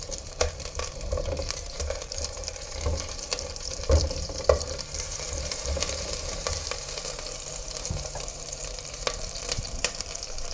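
Two pieces of fat sizzling and crackling in a little hot oil in a pot as they render, with a wooden spoon stirring them and knocking against the pot a few times.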